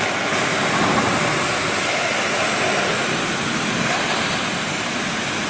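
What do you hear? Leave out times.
Hand-held pet dryer (dog blower) running, a steady loud rush of air blown through a wet golden retriever's coat.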